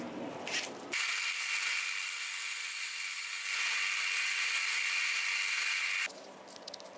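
Tungsten electrode spun in a cordless drill and ground against a sanding belt to sharpen its tip: a steady, high grinding hiss for about five seconds that starts and stops abruptly. Just before it, the drill's keyless chuck clicks as it is ratcheted tight on the tungsten.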